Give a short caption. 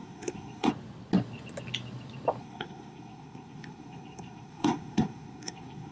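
Scattered sharp computer mouse and keyboard clicks, about a dozen with pauses between them, some coming in close pairs, as a clone stamp tool is Alt-clicked and dabbed.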